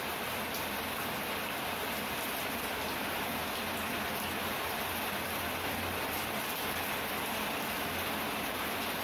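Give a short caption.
Steady rain falling on bamboo and broad leaves.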